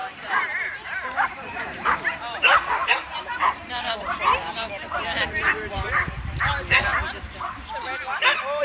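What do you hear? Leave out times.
Dogs barking and yipping in short, repeated barks.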